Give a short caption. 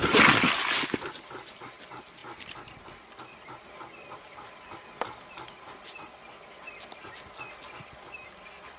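A leopard–porcupine standoff.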